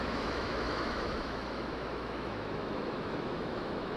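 Ocean surf washing steadily onto the beach, with some wind on the microphone.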